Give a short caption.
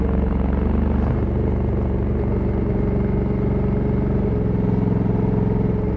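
A Honda Africa Twin 1100's parallel-twin engine running through its stock exhaust while riding. The engine note steps up and down in pitch several times as the DCT gearbox changes gear.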